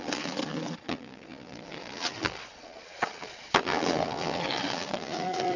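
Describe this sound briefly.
Skateboard wheels rolling on concrete and asphalt, broken by sharp board impacts.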